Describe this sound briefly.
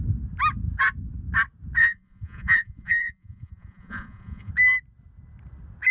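White cockatoo barking like a dog: a quick run of about six short, sharp barks.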